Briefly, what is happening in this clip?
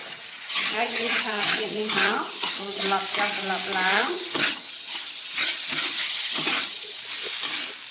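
Rice with garlic sizzling in oil in a metal wok as a metal spatula scrapes and turns it over and over.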